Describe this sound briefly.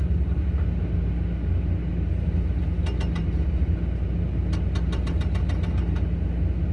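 SANY SY335C excavators running, with a hydraulic breaker hammering rapidly into a pile of asphalt blocks: a steady low rumble of fast blows, broken now and then by short sharper clatters.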